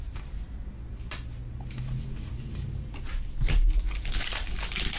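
Baseball trading cards being flipped through by hand, cardboard sliding and flicking against cardboard in short papery swishes and clicks. The swishes are sparse at first and come quickly, one after another, in the last second and a half.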